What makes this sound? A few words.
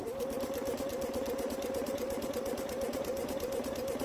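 car engine cranking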